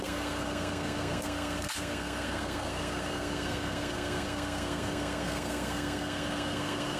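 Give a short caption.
Concrete blocks being handled and set into fresh mortar: scattered sharp knocks and scrapes of block and grit, over a steady hum.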